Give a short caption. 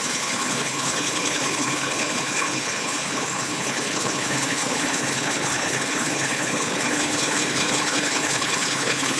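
Crankshaft belt-polishing machine running, its abrasive belt rubbing on the turning crankshaft journal: a steady mechanical whir and hiss with a few steady hum tones.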